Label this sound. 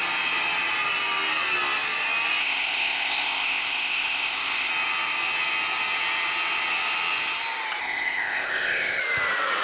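circular saw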